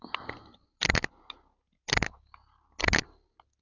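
Celtíbero Evolution bushcraft knife shaving a wooden stick to a point, in short scraping strokes about once a second. The blade is struggling to bite into the wood.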